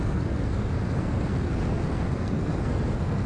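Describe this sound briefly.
Beechcraft Bonanza S35's six-cylinder Continental engine and propeller running at takeoff power as the airplane lifts off and climbs out, heard from under the wing as a loud, steady, deep rush of engine and airflow noise.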